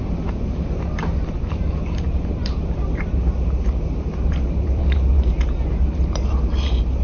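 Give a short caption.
Eating sounds: a person chewing a mouthful of rice and tempe, with scattered short clicks of a metal spoon against a plate, over a steady low rumble.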